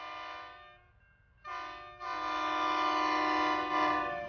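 Locomotive air horn sounding a chord of several tones: one blast of about a second, then after a short gap a longer, louder blast that cuts off near the end.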